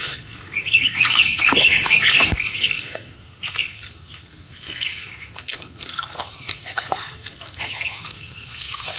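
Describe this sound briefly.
Hands splashing and sloshing in shallow muddy water: irregular small splashes and trickles.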